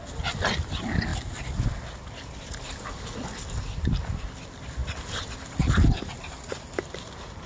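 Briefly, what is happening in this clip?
Several small puppies chasing and play-fighting, with short, scattered puppy sounds and a few low bumps.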